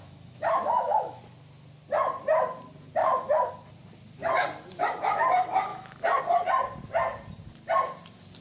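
Dog barking repeatedly in short sharp barks, mostly in twos and threes, stopping shortly before the end.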